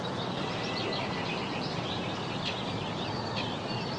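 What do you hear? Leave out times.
Forest ambience: many birds calling at once over a steady wash of background noise.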